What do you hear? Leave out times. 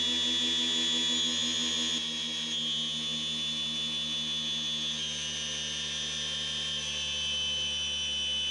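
Harbor Freight Hercules cordless angle grinder running flat out on a dyno under a steadily rising load. Its high motor whine steps down in pitch a couple of times as the speed falls from about 5,100 to 4,400 RPM near its peak power.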